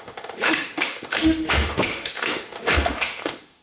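Recoil starter of a 1972 Johnson 9.5 hp outboard being pulled to crank the engine over for a spark test, with the flywheel on and an inline spark tester on the plug lead. It comes as a rattle of quick clicks followed by several louder pulls, then stops.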